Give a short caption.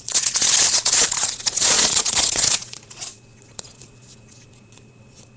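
Foil wrapper of a hockey card pack being torn open and crinkled.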